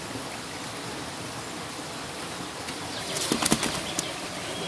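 A stream running steadily, with a short cluster of knocks and rustling about three and a half seconds in as squash and small pumpkins are put into a woven bamboo basket.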